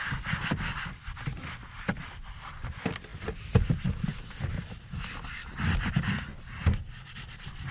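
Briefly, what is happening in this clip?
Cloth rag rubbing and wiping a car's interior door panel close to the microphone.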